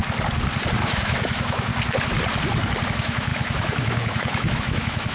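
Shallow floodwater running through grass, with splashes and small ticks as hands and a woven bamboo basket trap are worked in the current.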